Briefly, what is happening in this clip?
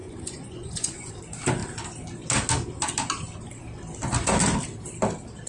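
Chopsticks tapping and scraping on a child's plate in irregular clicks.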